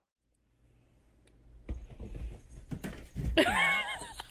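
A cat's long, wavering yowl a little past the middle, its pitch swooping down and back up, over rustling and handling noise.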